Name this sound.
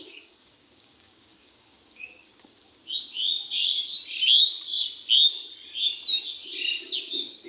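bird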